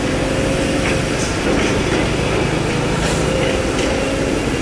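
Steady low rumble of a running engine, with a faint constant hum above it and a few light clicks.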